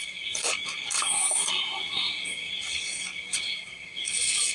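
Metal tripod legs handled, their flip-lock leg clamps clicking: a sharp click about half a second in, a softer one soon after and another near the end. A steady high-pitched trill runs in the background.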